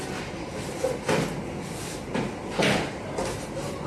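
Items being set down and moved on a dining table while it is laid: several short knocks and clatters, roughly one a second.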